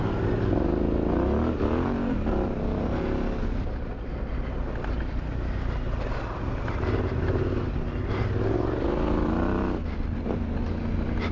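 Yamaha Ténéré 700's parallel-twin engine with a Mivv Dakar exhaust, heard on board at race pace. The engine pitch rises and falls repeatedly as the throttle opens and closes through the gears.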